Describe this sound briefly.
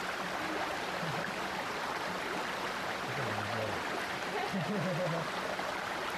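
Mountain stream running over rocks.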